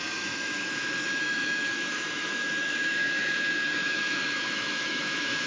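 Power venter blower running at full speed on its variac, a steady rush of air with a high whine that climbs slightly at the start and then holds steady.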